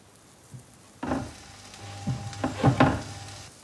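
Raw beef mince burger patties laid into a hot oiled non-stick frying pan, starting to sizzle on contact. One goes in with a sudden sizzle about a second in, then a louder cluster of sizzling and knocks against the pan around three seconds in as the next is pressed down.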